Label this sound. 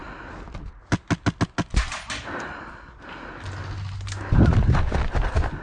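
airsoft rifle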